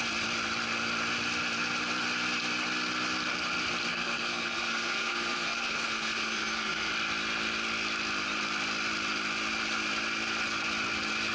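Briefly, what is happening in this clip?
Quad bike engine running steadily while riding a gravel track, its pitch shifting slightly a couple of times, with the hiss of tyres and wind.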